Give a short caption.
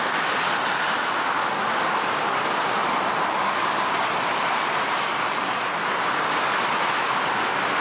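Jet noise from a McDonnell Douglas MD-82's two rear-mounted Pratt & Whitney JT8D turbofans at high power as the airliner starts its takeoff run.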